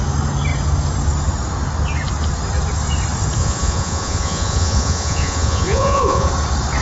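Summer outdoor ambience: a steady high insect drone with scattered faint bird chirps over a low wind rumble on the microphone. About six seconds in, a short rising-then-falling call stands out.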